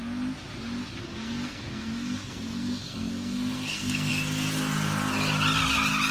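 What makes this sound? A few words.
burnout car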